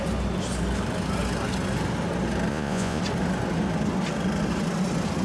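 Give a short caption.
Busy urban outdoor ambience: a steady low engine-like hum of traffic under a general crowd noise, with a few sharp clicks.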